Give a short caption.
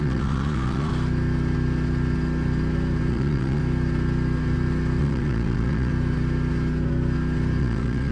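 Small portable gasoline generator running steadily, a constant engine hum that holds its pitch throughout.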